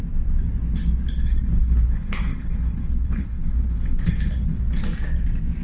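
Scattered light metallic clicks and taps as a door lock's exterior handle is fitted against the latch, its connecting screws passing through, over a steady low hum.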